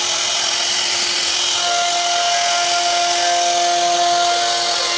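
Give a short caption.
CNC router spindle running with its bit carving a relief pattern into a wooden door panel: a steady high whine and cutting noise.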